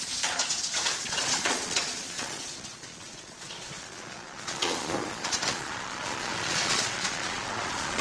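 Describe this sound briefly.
Cat 314D LCR excavator's hydraulic demolition shear crushing a concrete bridge deck, with broken concrete and rebar clattering and cracking in a dense run of knocks. The excavator's diesel engine hums underneath.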